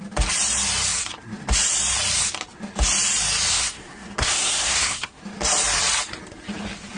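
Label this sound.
sandpaper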